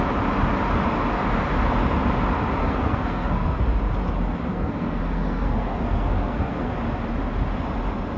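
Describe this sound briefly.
Audi A8-series sedan driving on a road.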